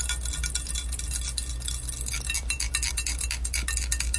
Sound effects > Objects / House appliances
Soda can pop tab (mimicked using metal mint container box)
Made this sound using a mint container metal box with candy crumbs inside and shaking it. I was trying to mimic the sound of a soda pop tab stuck inside the can. Recorded with iphone 16 pro max and in quiet room.
box, can, cap, pop, poptab